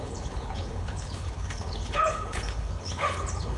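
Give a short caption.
Outdoor garden ambience: small birds chirping throughout over a low steady rumble.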